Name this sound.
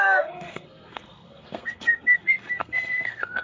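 rooster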